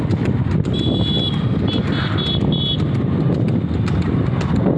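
Steady wind and road rumble from riding behind a buffalo-drawn cart, with faint regular clicks of the buffalo's hooves on the asphalt. About a second in, a high beep sounds, followed by a quick run of short beeps.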